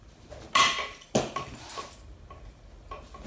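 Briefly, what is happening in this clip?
Metal bo-shuriken hitting a hanging tube target.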